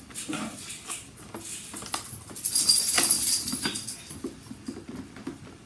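Hands handling small plastic toy packaging: scattered light clicks and taps of hard plastic, and about two and a half seconds in, a second or so of loud crinkling as a thin plastic wrapper is worked open.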